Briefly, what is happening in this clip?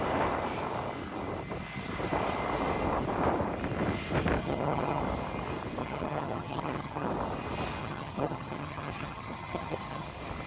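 Boeing 757 freighter's twin jet engines running as the aircraft rolls along the ground.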